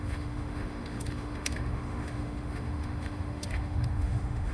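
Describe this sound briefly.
Outdoor ambience: a low rumble with a steady faint hum and scattered faint clicks.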